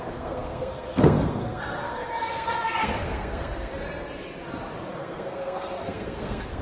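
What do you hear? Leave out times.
Men shouting in a large hall over a mixed martial arts bout, with a few sharp thuds from strikes and bodies hitting the mat.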